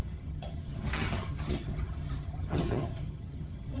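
Household door knocks: a sharp clack about a second in, then a louder, deeper thump near three seconds in, as a door or cupboard door is shut.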